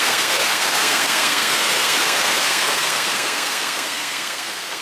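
A steady, even hiss like rain, fading slowly away to near silence.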